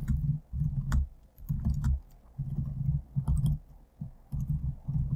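Typing on a computer keyboard: faint runs of key clicks and thuds in short bursts, with brief pauses between them.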